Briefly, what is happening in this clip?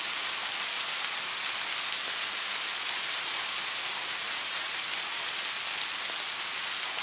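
Steady rain falling.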